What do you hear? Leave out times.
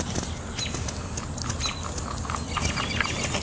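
Small birds chirping and trilling in the background, with many short clicks and crackles from a chipmunk handling and biting peanut shells.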